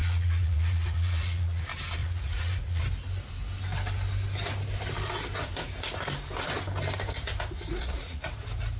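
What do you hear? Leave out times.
Scratchy rubbing and light clicking of hands working over small steel scope rings, wiping and scrubbing away leftover lapping compound.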